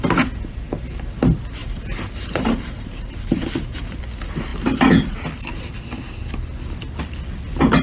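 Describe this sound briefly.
Cutting nippers clicking, knocking and scraping on a cowboy boot's heel as the nails holding a plastic heel block are snipped and the block is worked loose. The knocks come irregularly.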